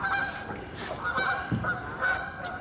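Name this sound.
goose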